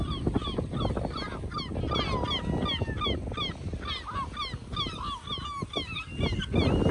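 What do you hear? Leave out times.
A flock of gulls calling over one another, many short cries overlapping throughout, with gusts of wind on the microphone.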